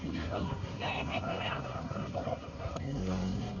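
People talking at close range over the steady low running of a motor vehicle engine.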